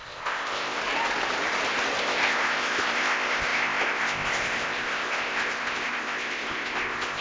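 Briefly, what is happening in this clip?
Audience applauding.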